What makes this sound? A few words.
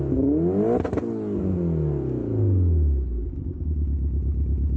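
car exhaust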